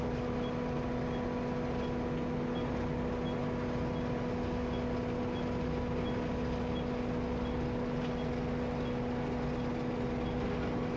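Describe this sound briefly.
Diesel engine of an Alexander ALX400 double-decker bus, heard from the back seats of the lower deck, running at steady revs with an even droning pitch.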